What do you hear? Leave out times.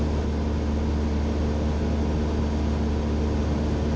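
Grumman Tiger's 180 hp four-cylinder Lycoming engine and propeller running steadily in flight, heard from inside the cabin as a loud, even drone with a deep hum and a steady pitched tone that doesn't change.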